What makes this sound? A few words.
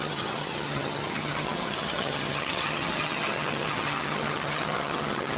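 room ambience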